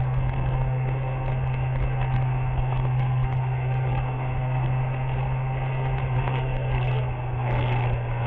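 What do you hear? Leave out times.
Motorcycle engine running steadily under way.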